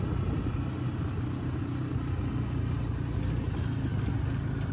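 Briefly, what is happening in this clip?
Off-road vehicle's engine running steadily as it drives along a rutted dirt track.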